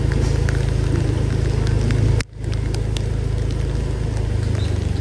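Steady low engine rumble of street traffic, cutting out briefly about two and a half seconds in.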